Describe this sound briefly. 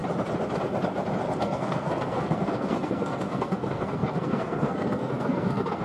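BR Ivatt Class 2MT 2-6-0 steam locomotive No. 46521 working hard with a train of coaches.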